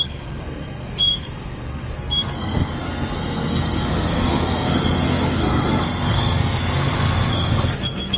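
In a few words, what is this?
antenna motor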